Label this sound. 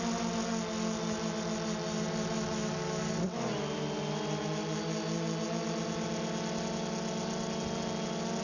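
drone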